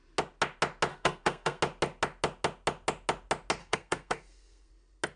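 Small watchmaker's hammer tapping a split pin through the links of a watch bracelet and its fold-over clasp, the work resting on a small steel block: a quick, even run of about twenty taps, about five a second, then a short pause and three more taps near the end as the pin is driven home.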